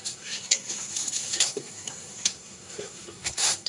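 Scattered light rustles and small knocks as a paper fast-food bucket, its wrappers and the plastic carrier bag around it are handled, over a low steady hum.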